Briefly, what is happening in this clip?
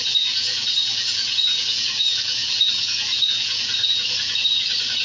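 Large wheel band saw cutting through a log.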